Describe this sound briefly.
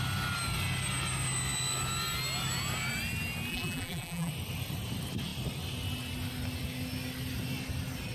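Electric motor and propeller of a radio-controlled P-51 Mustang model whining overhead.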